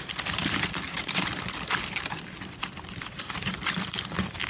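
Plastic strapping band clicking and rustling as strips are threaded and tucked through a woven piece by hand: scattered light ticks that thin out midway and pick up again near the end.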